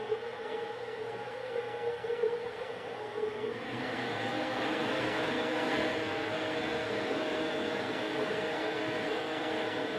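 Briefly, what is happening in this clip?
Benchtop bandsaw running with a steady hum.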